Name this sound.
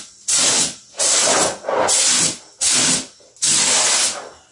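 spray gun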